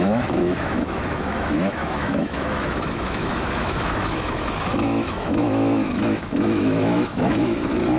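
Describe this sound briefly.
Husqvarna TE 150 two-stroke enduro motorcycle engine being ridden hard, the revs climbing and dropping over and over with throttle bursts and gear changes. There are a few brief throttle-offs.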